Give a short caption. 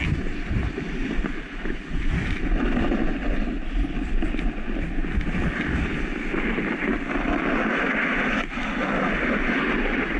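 Edges of a downhill rider's gear scraping and hissing over packed, groomed snow during a descent, with a low rumble of wind on the microphone.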